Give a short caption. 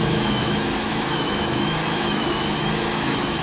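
A few knocks and clatter.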